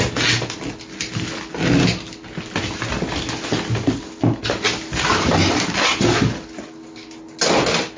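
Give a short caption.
Irregular knocks, clatter and rustling of objects being handled and shifted about under a wooden workbench, with a steady low hum underneath.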